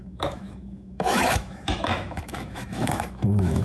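Plastic shrink wrap on a trading-card box being slit and torn open: a rasping stroke a little over a second in, then several short, sharp scratches of the film.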